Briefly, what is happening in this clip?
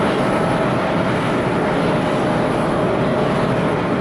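Jet airliner engines running, a steady rushing sound with a faint steady whine and no clear rise or fall.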